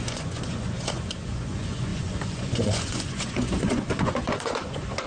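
Plastic instant-coffee sachet crinkling and crackling as it is torn open and emptied by hand, in a rapid run of sharp crackles and clicks that is densest about three seconds in, over a steady low hum.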